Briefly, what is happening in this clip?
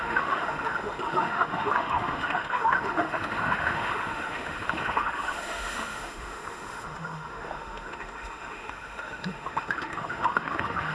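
Scuba breathing heard underwater: exhaled regulator bubbles gurgling and crackling, swelling and fading with each breath.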